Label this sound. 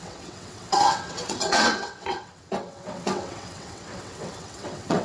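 pot lid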